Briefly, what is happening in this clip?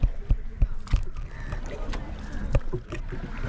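Rowboat on the lake: a string of irregular wooden knocks from the oars and hull, with people talking in the background.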